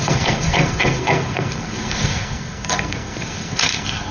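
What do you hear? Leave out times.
Scattered light clicks and taps of a metal tool and fingers on an opened tablet's plastic frame and battery, irregular, as a flex cable connector beside the battery is worked at.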